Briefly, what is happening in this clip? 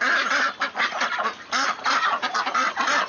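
A flock of ducks quacking together in a loud, continuous clamour of rapid, overlapping calls.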